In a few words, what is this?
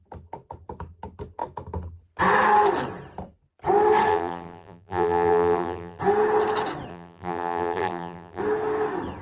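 stick blender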